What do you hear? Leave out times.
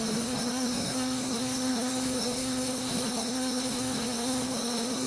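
TIG welding arc on a chrome-plated mild-steel exhaust tailpipe: a steady electrical hum and hiss.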